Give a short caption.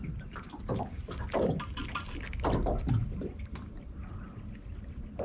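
Small waves lapping and slapping irregularly against the hull of a small aluminium boat (tinny) as it drifts.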